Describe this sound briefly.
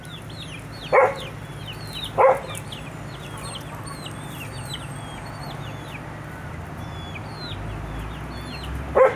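Chickens clucking: six short, loud single clucks spread across the stretch, over a constant scatter of quick high chirps from small birds.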